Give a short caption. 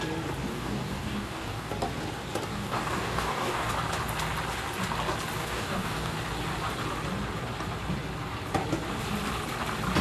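Commercial kitchen range cooking: a steady sizzling, bubbling hiss as noodles are stirred in a large pot of boiling water.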